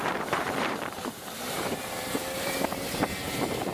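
Tohatsu outboard motor on an aluminium jon boat running under throttle as the boat speeds away, mixed with wind buffeting the microphone.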